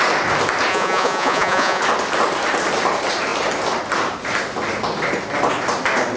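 Audience applauding, the dense clapping thinning into more separate claps and easing off toward the end.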